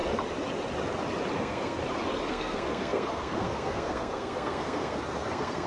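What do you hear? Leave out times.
Water rushing over a shallow, rocky riffle in a creek: a steady, even rush of broken whitewater over cobbles.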